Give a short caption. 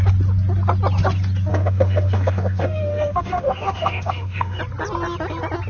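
Hens clucking while one pecks maggots out of a rubber pan, its beak tapping the pan in quick, irregular taps, over a steady low hum.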